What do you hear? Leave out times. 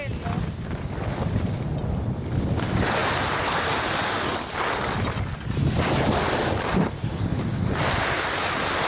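Wind buffeting the camera microphone together with skis hissing and scraping over packed snow during a downhill run.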